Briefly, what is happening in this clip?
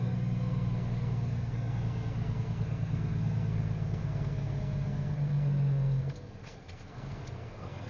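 Vehicle engine and road noise heard from inside the cab at highway speed, a steady low drone.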